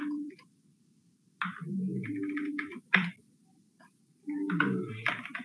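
A man's voice speaking in three short phrases with pauses between them, and a single sharp click about two and a half seconds in.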